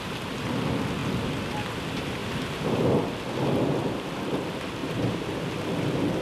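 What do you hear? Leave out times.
Heavy rain falling steadily with rolling thunder.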